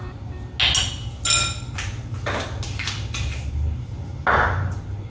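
Spice shaker and measuring spoon clinking against a glass mixing bowl: about five separate taps and knocks, one with a short ring, as seasoning is shaken out and measured.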